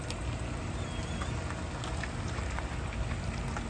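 A 2020 Ford F-250's 6.2-litre gas V8 running steadily at low speed as the truck rolls slowly past, with scattered small crackles from tyres on gravel.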